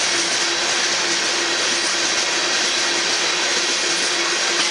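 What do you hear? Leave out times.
A long string of loaded aggregate freight cars rolling past: steady, loud wheel-on-rail noise with no let-up, and a steady tone running under it.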